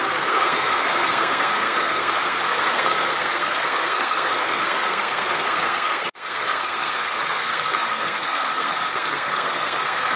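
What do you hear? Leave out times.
Heavy rain pouring steadily, a loud even hiss of rain falling on wet ground and plants.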